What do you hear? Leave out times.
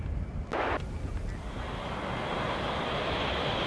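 Jet engine noise of a Boeing B-52 Stratofortress flying low overhead on its eight jet engines.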